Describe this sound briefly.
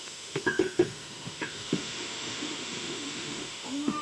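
Chopped tomatoes sizzling in hot ghee and fried onion-chilli masala in an aluminium pot, a steady hiss.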